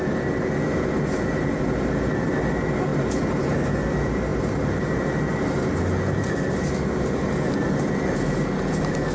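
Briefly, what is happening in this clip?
City bus heard from inside the passenger cabin: its engine idles with a steady hum while standing.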